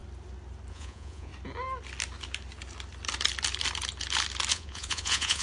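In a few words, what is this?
snack wrapper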